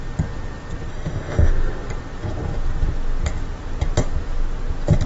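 A handful of faint, scattered clicks from a small screwdriver bit and tiny Torx pocket-clip screws being handled against a folding knife's aluminum handle scale, over quiet room tone.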